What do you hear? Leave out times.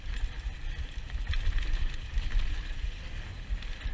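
Mountain bike riding fast down a dirt singletrack, picked up by a camera on the rider: a continuous low rumble of wind and trail chatter, with a few sharp clacks from the bike rattling over bumps.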